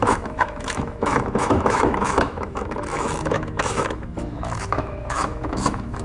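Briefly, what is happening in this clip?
Hand tools working on the plastic intake parts of a VW engine bay: a ratchet wrench clicking on screws.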